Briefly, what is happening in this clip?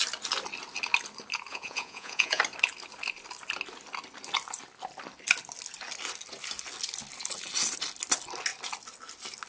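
Close-up eating sounds of two people chewing glazed fried chicken drumsticks and jjapaghetti noodles: wet chewing, lip smacks and sticky clicks, one after another.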